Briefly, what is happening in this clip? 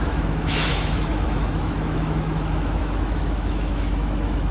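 Kawasaki C151A metro train pulling away from a station, heard inside the car: a steady low running rumble and hum.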